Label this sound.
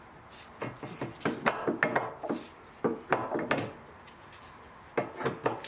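control arm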